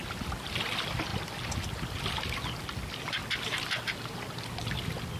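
Lake water lapping against a wooden dock, with short slaps and ticks about three to four seconds in and a faint steady low hum toward the end.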